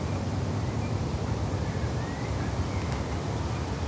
Diegem, Machelen, Belgium - Creaky fence and tree duet
Outside an abandoned factory, walking on the street, I heard a creaking sound. The sound was being produced in a place where a steel fence and a young tree have become tangled together. When the wind passes through, the tree and the fence rub against each other and the friction produces a particular sound. Close by, there is a railway track; a train enters the recording at some point and you can hear its horn. Also, the derelict factory which is near to the creaky tree is visited very regularly by folks who want to dump old stuff; you can hear their cars passing close by, and quite fast too. Finally, the abandoned factory is itself very creaky and sonorous, and so the sounds of it rattling in the wind are also present here. To make this recording, I strapped the EDIROL R-09 very close to the place where the creaking sound was happening, using cable ties. I then left it there for a while to document the sonic situation.
Vlaams-Brabant, Vlaams Gewest, België - Belgique - Belgien